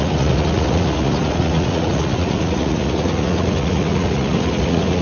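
Kartar combine harvester running steadily at working speed with its engine hum under a dense mechanical clatter and hiss, while its unloading auger discharges threshed rice into a trolley.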